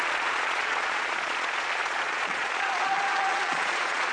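Audience applauding steadily after a performance.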